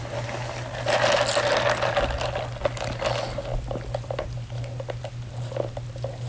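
Close-up mouth sounds of drinking: a drink sucked up through a straw in a wet, hissing stretch starting about a second in, followed by swallows and small wet clicks.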